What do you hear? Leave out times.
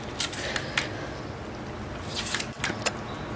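A hand-held trigger spray bottle giving a few short squirts, mixed with small wet licking clicks from a ferret drinking water at the nozzle.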